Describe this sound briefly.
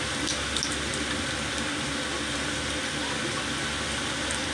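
Breaded potato croquettes deep-frying in a pan of hot oil, a steady sizzle, with sharp clicks and taps from wooden chopsticks against the croquettes and pan coming in brief clusters a few times as they are turned.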